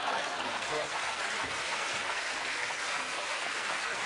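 Studio audience applauding and laughing, a steady wash of clapping with laughter through it.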